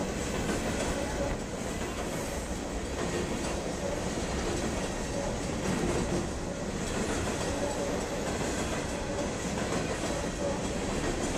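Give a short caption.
Coal train's hopper cars rolling past close by: a loud, steady rumble of steel wheels on the rails.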